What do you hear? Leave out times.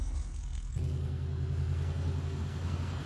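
Lowered Chevy S-10 and GMC S-15 pickups and an S-10 Blazer driving past one after another, their engines and exhausts running at low speed.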